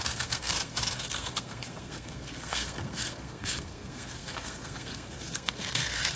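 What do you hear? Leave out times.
Snap-off utility knife blade shaving and scraping a block of pressed crunchy powder, with flakes breaking off and crumbling: a quiet, close run of short crisp scrapes and crackles, one after another.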